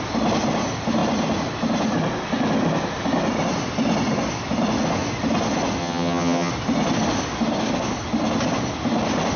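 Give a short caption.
JR Freight EF210 electric locomotive approaching and passing at close to 110 km/h.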